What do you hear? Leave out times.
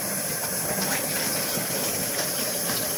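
Kitchen faucet running into a stainless steel sink while hands are rinsed under the stream: a steady, even rush of water.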